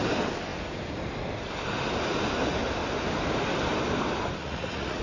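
Surf breaking on a sandy beach with wind buffeting the microphone: a steady rushing noise that swells and eases slightly, with no motor tone heard.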